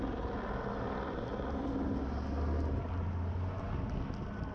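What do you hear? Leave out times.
Four-wheel-drive vehicle's engine running as it drives along a rough dirt track, with a steady noise of the moving vehicle and the engine note shifting a few times.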